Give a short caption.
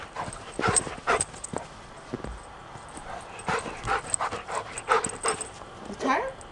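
A golden retriever playing in snow, with irregular crunching steps through the snow.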